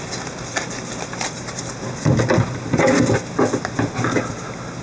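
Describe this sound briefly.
Plastic wrapper of an Upper Deck hockey card pack crinkling in the hands as it is opened, with the cards rustling and sliding against each other as they are shuffled.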